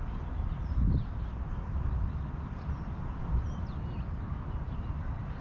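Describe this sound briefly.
Small birds chirping over a steady low rumble.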